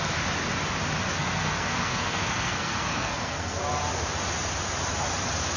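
Steady outdoor background noise, an even rush with a low hum underneath and no distinct events.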